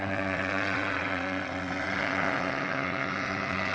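Paramotor engine and propeller running at steady power, a continuous drone from the powered paraglider climbing away after launch.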